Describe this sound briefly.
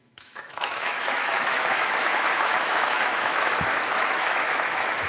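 Audience applauding.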